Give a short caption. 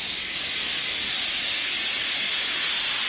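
NSWGR 59 class 2-8-2 steam locomotive moving slowly with its cylinder drain cocks open, blowing out steam with a loud hiss.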